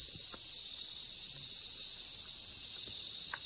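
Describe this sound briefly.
A steady chorus of crickets chirping.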